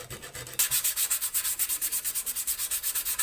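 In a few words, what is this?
sandpaper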